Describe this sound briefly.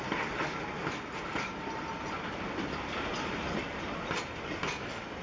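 Steam-hauled goods train of wooden vans rolling past close by, its wheels clattering over the rail joints: a steady rumble and rattle crowded with sharp clicks and knocks.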